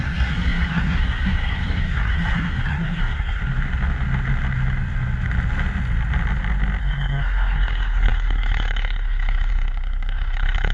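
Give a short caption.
2014 Ski-Doo MXZ 600 snowmobile running under way, its engine note steady.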